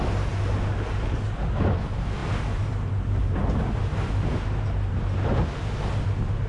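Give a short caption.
Twin outboard motors running with a steady low hum, under the rush and splash of the boat's wake and wind buffeting the microphone.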